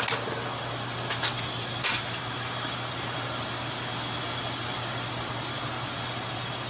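A steady low hum, with a few sharp knocks right at the start and one more about one and a half seconds in.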